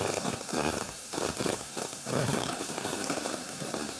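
Sewing machine running faintly in short stop-start spurts as it stitches a seam through the fabric.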